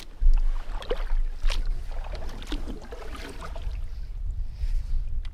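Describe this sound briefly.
Water splashing and trickling around a kayak, with irregular small splashes and knocks.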